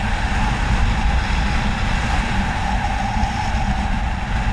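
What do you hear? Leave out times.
Wind buffeting an action camera's microphone while riding along a paved road, a steady low rumble with surging loudness.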